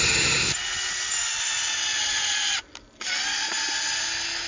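Cordless drill running steadily, its motor whining as it works into a wooden fence post. It breaks off briefly about three seconds in, then runs again.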